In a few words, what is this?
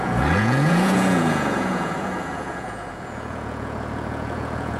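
diesel engine exhaust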